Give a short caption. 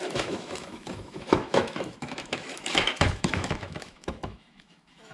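Handling noise of bicycle drivetrain parts on a table: a dense run of clicks, taps and plastic rustling as the cassette is set aside and the crankset is brought over.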